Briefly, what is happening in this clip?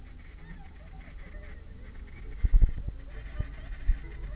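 Steady road rumble inside a moving car.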